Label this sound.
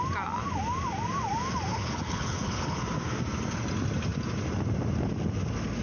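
ambulance siren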